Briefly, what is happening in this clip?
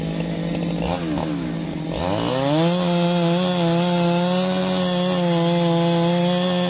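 Two-stroke petrol chainsaw running at a lower, steady speed.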